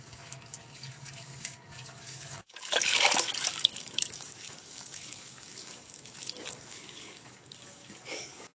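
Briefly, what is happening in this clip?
Wet mud-and-straw plaster being smeared and patted by hand onto the wall of a clay grain silo, with soft wet rubbing and small slaps.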